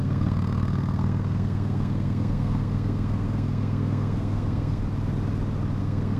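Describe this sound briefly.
2017 Harley-Davidson Street Bob's Twin Cam 103 V-twin running loud through Vance & Hines Short Shot straight pipes while under way.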